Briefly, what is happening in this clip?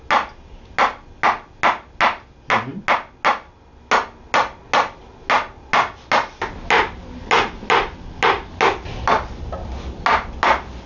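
Tok sen hammer massage.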